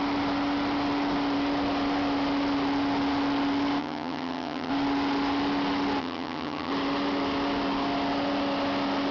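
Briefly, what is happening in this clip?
New Holland TM180 tractor engine running steadily under load, with one constant tone, while the towed rock picker drags through stony ground with a continuous rattle and scrape of gravel.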